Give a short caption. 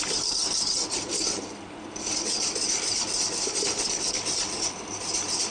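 Wire balloon whisk beating a runny mix of egg yolks, sugar and lemon juice in a stainless steel bowl.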